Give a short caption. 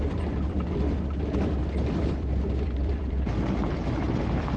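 1979 Chevy K10 pickup rolling down a gravel road: a steady low drone with tyres crunching on gravel and the truck's body rattling and clicking.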